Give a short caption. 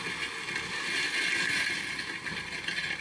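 Kubota tractor's diesel engine running steadily as it pulls a disc harrow through dry soil.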